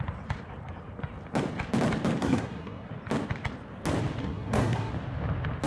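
Aerial fireworks shells bursting overhead, with several loud bangs a second or two apart and rumble and crackle between them.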